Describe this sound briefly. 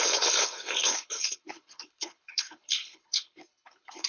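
Close-miked eating sounds: wet chewing and lip smacking in many short clicks.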